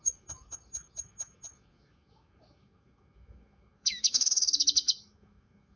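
Female cucak kinoi calling: a run of about seven sharp, very high chirps at roughly four a second, then, about three and a half seconds in, a loud, rapid chattering trill lasting just over a second.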